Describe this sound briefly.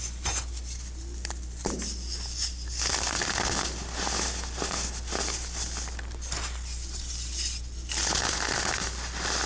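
Hands squeezing and crumbling clumps of compacted baking soda powder: continuous soft crunching and crackling, with a few louder crunches.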